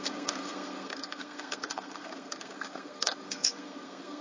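Sheets of paper rustling and crinkling as they are spread flat on a wooden floor, with a few sharp clicks and taps, the loudest a little before the end.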